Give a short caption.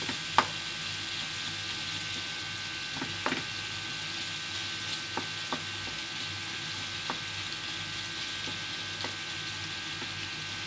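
Onion, tomato and spice masala sizzling in oil in a nonstick pan, with a little water added to cook it down to a paste.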